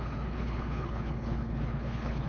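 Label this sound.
tractor engine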